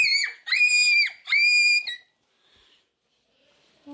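A child's high-pitched screams, three short shrieks in quick succession, each about half a second long.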